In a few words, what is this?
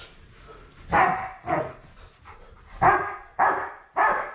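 dog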